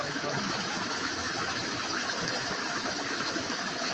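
Steady rushing of running water, even and unbroken.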